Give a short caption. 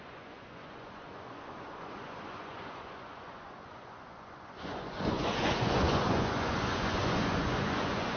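Ocean surf: waves breaking and washing in, in slow swells of rushing noise.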